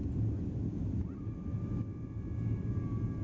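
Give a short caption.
Steady low rumble of a Southwest Boeing 737's cabin noise on the descent to land.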